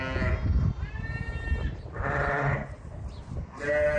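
Ewes and newborn lambs bleating: about four calls one after another.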